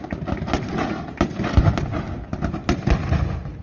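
Aerial fireworks display by Pirotecnia del Mediterraneo: a dense run of sharp shell bursts and crackles over a continuous rumble, with two heavier booms about two and three seconds in.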